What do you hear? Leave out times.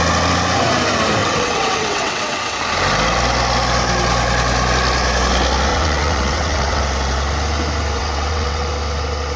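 Caterpillar motor grader's diesel engine running steadily under load as its blade pushes and scrapes soil and rocks.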